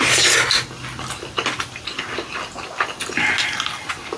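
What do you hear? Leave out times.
Chopsticks clicking and scraping against a pan and plates during a meal.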